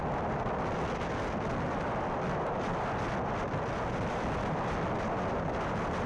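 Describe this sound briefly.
Steady rush of wind on the microphone mixed with road and engine noise from a vehicle travelling at speed.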